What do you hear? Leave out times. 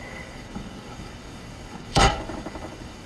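A hammer striking metal while tapping a U-joint bearing cap into the yoke of a Ford F-150 driveshaft.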